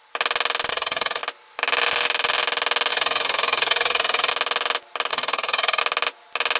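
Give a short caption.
Metal leather-stamping tool struck rapidly with a mallet while tooling carved leather, in runs of tapping that start and stop abruptly, with short pauses between.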